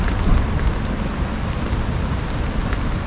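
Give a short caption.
Steady rain hissing on a city street over a low, constant rumble, with a few faint drop ticks.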